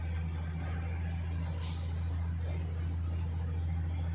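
Diesel railcar engine running with a steady low drone, heard from on board the train. A brief hiss of air cuts in about one and a half seconds in.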